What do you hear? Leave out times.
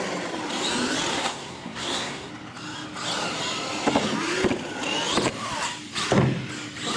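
Radio-controlled monster truck driving on a concrete floor: its motor and drivetrain whine, rising and falling with the throttle, over the scrub of tyres.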